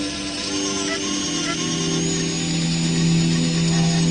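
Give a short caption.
Dremel rotary tool spinning a small wheel against the steel joint of a pair of pliers, a steady high-pitched whine.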